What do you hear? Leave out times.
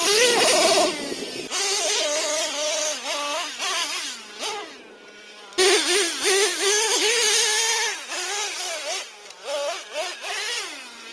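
Traxxas T-Maxx's modified 3.3 nitro engine with a drilled-out resonator pipe.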